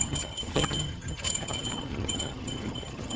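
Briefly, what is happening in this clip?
Nukeproof Giga mountain bike riding down a rough dirt trail: tyres rumbling, steady clatter and rattle from the bike, and a high buzzing whine that comes and goes as the rear freehub ticks while coasting. Wind rumbles on the microphone.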